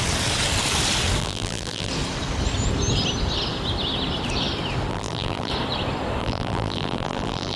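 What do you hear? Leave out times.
Many small birds chirping over a steady low rumble.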